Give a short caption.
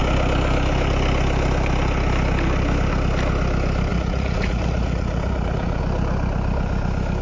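Farm tractor engine running steadily, a low even hum with a fine regular firing pulse, slowly getting a little quieter, as it tows the tour wagon to the next plots.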